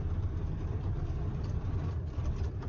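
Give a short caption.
Truck engine running, heard from inside the cab while the truck drives.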